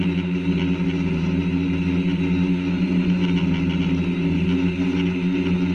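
Quadcopter drone's electric motors and propellers running in flight, a steady, loud hum with a few held tones, as heard by the camera mounted on the drone.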